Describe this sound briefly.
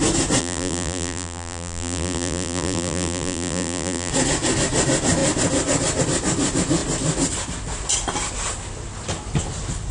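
Small hand saw cutting through a thick woody plant stem in quick back-and-forth strokes.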